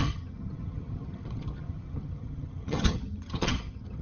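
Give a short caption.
Cowboy Outlaw hand-operated leather sewing machine stitching thick holster leather one stitch at a time.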